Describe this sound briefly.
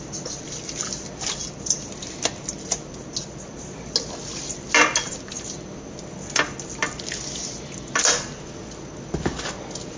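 Hands rubbing seasoning into raw round steaks in a metal colander: scattered sharp clicks and knocks of fingers and bangles against the metal.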